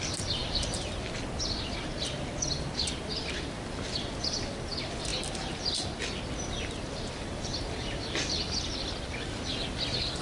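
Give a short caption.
Small birds chirping faintly, many short high chirps scattered throughout.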